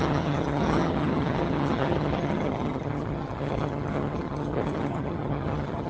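Steady wind buffeting the microphone, mixed with the rumble of a rigid-fork mountain bike's 26-inch Schwalbe Black Jack knobby tyres rolling over a dirt and gravel trail.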